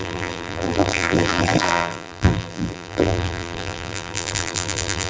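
Thick masala gravy simmering and spluttering in a pan, with a louder burst of noise between one and two seconds in, a couple of knocks after it, and a run of light crackling clicks near the end.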